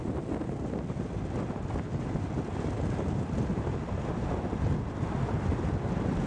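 Steady wind and road noise of a car moving at highway speed, heard from inside the cabin, with wind buffeting the microphone.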